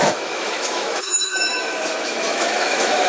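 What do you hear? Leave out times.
Lisbon's old yellow trams running on street rails: a steady, loud rumble with the wheels squealing in a faint, wavering whine.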